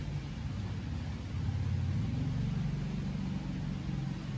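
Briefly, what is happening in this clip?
Steady rain falling.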